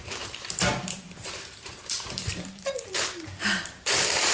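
A small Epsom leather Hermès Della Cavalleria mini handbag being handled as its metal flap clasp is undone and the flap lifted open: a few small clicks and leather rubbing, then a loud rustle of just under a second near the end.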